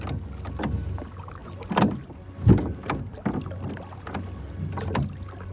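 Plastic boat paddle dipping and splashing in lake water in repeated strokes, with sharp knocks and splashes throughout; the two loudest come about two seconds in.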